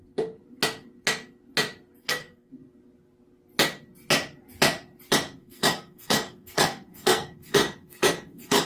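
A mallet tapping a wooden wedge into the eye of an axe head, driving it down into the handle to hang it. Five sharp strikes about half a second apart, a short pause, then a steady run of about two strikes a second.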